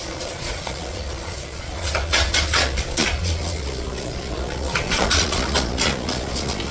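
Oracle cards being shuffled by hand: scattered soft clicks and taps of card edges, over a low steady hum.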